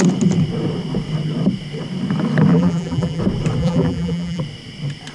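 A night chorus of frogs croaking low and insects trilling steadily, with a few sharp clicks and knocks of gear being handled in a small boat, about half a second in.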